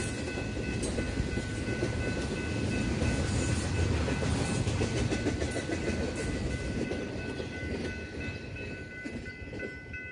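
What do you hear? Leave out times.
Intermodal freight train's cars rolling past at close range, steel wheels on the rails making a steady rumble and clatter.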